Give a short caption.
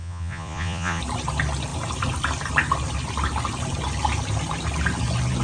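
Breadcrumb-coated glutinous rice croquettes deep-frying in hot oil in a pan.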